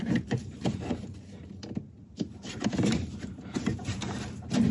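Plastic steering column cover being slid and worked into place on the column by hand: light rubbing and scraping of plastic, with a few small knocks and clicks.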